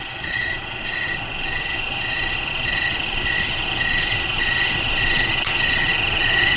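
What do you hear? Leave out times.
Night-time chorus of chirping insects and frogs.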